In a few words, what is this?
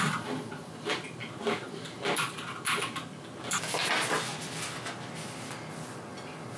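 spoon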